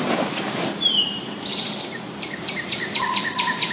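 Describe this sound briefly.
A songbird singing faintly: a couple of thin high whistled notes.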